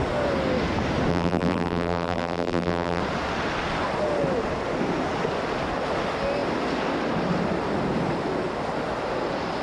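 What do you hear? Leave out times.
Whitewater rapids of a mountain creek rushing around and under an inflatable raft: a steady, dense noise of churning water, heard up close from the boat.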